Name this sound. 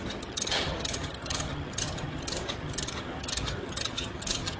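ratchet spanner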